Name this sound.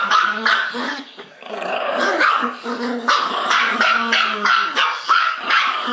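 dog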